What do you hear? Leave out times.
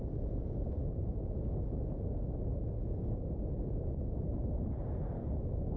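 Heavy wind buffeting on the microphone at road speed, a loud, steady rumble of wind and road noise from a ride along an open highway.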